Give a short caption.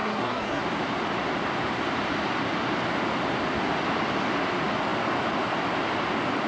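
Rhine Falls waterfall rushing steadily.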